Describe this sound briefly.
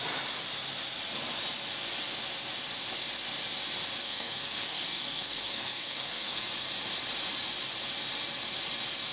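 NDJ laser cutting machine cutting MDF, running with a steady, high-pitched hiss of rushing air and fans.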